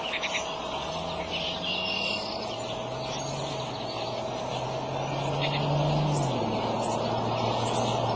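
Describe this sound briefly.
Birds chirping and calling in short scattered bursts and brief trills, over a steady outdoor hiss and a faint constant hum.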